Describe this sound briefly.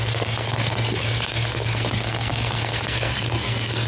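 Rain falling, with many separate drops ticking at irregular intervals over a steady hiss and a low steady hum.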